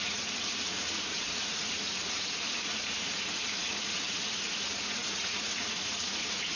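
Steady kitchen hiss with an even level throughout, over a faint low hum.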